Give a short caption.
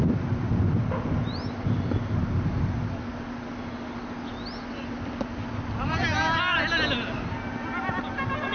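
Open-air ambience of a cricket ground.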